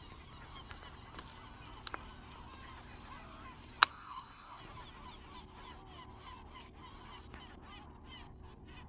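Many birds calling, short overlapping calls that rise and fall in pitch, over a faint steady background. A single sharp click stands out about halfway through.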